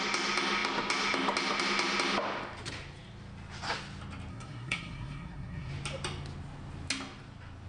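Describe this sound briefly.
Hammer striking the rusted studs of an exhaust Y-pipe flange to knock them through.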